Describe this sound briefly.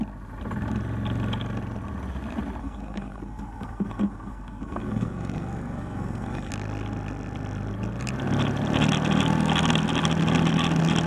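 Four-wheeler (ATV) engine running under way, a steady hum.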